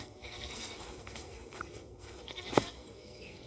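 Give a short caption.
Goats bleating several times, with a few sharp knocks and cracks as a hooked bamboo pole works among the branches of a hog plum tree.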